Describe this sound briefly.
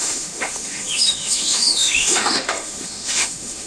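Dry cow-dung cakes being gathered by hand and dropped into a metal bowl: repeated light knocks, clatter and scraping of the brittle cakes on concrete and against the bowl. Small birds chirp now and then over it.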